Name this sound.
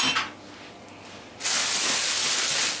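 plastic bag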